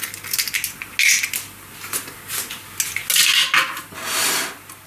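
A chicken egg cracked against a glass mixing bowl and its shell broken open: a few sharp clicks and crunches spread over several seconds, then a brief soft rustle near the end.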